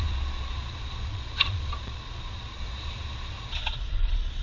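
Hands working on parts in a car's engine bay: a few scattered clicks and taps, the sharpest about one and a half seconds in, over a low rumble.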